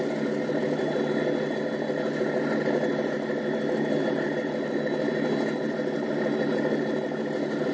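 Tugboat's diesel engine running steadily under heavy load, holding the boat and its towed barge against a strong ebb current. It is working hard, with black exhaust smoke, and the boat is only just starting to hold its ground.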